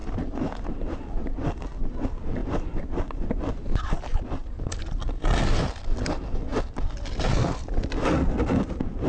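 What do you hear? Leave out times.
Shaved ice packed into a block with rose-petal flakes, being bitten and chewed: a dense, continuous crackling crunch, with several louder bites spread through.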